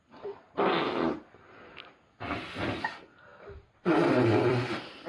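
A person's breathy, unvoiced exhalations up close: three huffs about a second and a half apart, the last the longest.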